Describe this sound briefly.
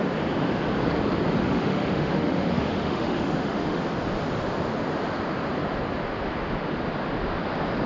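Ocean surf breaking and washing up a sandy beach: a steady rushing noise that slowly swells and eases, with wind buffeting the microphone.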